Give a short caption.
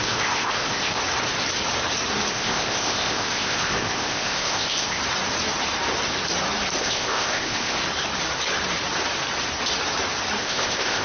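Steady rain: an even hiss with many sharp drop ticks scattered through it.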